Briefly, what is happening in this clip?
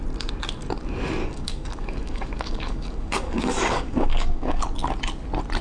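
Close-miked biting and chewing of raw shrimp: wet clicks and crunches of shell and flesh.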